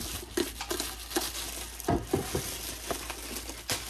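Plastic packaging crinkling while the pieces of a plastic food storage container set are handled, with several sharp clicks and knocks of plastic on plastic, the loudest about two seconds in.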